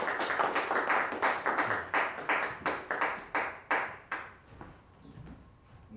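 Applause from a small audience, dense at first, then thinning to separate claps and dying away about four and a half seconds in.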